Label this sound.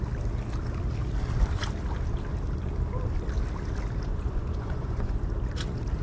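waves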